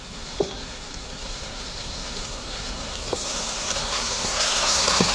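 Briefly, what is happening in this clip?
Chicken pieces with onions and pomegranate seeds sizzling in oil in a shallow iron pan.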